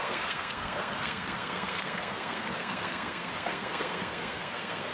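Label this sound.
waterfall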